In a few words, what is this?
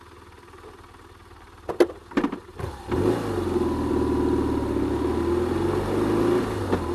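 motorcycle engine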